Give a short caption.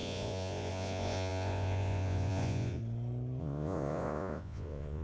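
Sports car engines revving and pulling away in several short clips. In the longest clip an engine's note climbs steadily in pitch as it accelerates.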